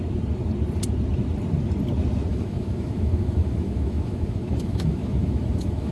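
Steady low rumble inside a parked car, with a few faint clicks of wooden chopsticks against a plastic sushi tray.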